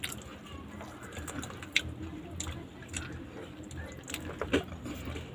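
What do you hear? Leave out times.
People chewing and eating pizza, with faint irregular clicks and mouth smacks scattered throughout.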